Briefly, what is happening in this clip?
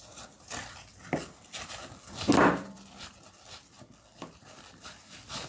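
Paper towel rubbing over a small painted metal model plow, with light clicks and knocks of the parts in the hands.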